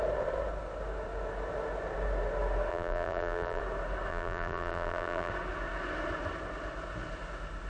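Steady rushing air noise as the unpowered space shuttle orbiter Atlantis glides in on final approach with its landing gear down, swelling a couple of seconds in, over a faint low hum.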